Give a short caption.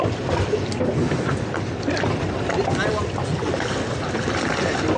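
Steady wind and water noise on open water, with faint, distant voices calling out in short bursts and a few light knocks.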